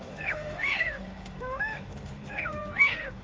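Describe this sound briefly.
Northern bobwhite quail calling.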